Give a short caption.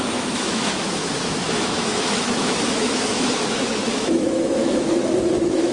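Hurricane-force wind with driving rain buffeting the microphone: a dense, steady rushing with a low, wavering howl underneath.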